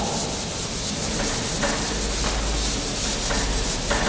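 Blackboard duster rubbing chalk off a blackboard: quiet wiping strokes, a few of them faintly marked.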